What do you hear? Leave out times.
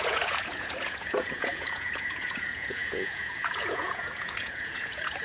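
Forest stream trickling and splashing, with scattered clicks.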